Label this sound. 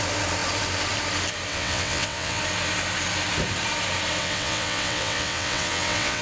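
car engine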